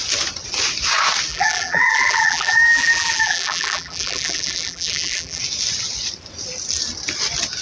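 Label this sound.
rooster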